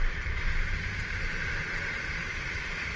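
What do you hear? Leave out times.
Kymco Like 125 scooter on the move.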